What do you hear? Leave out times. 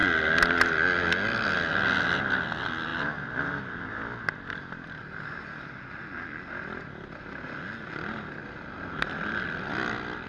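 Enduro motorcycle engines revving and accelerating away together at a race start, the nearest bike loudest.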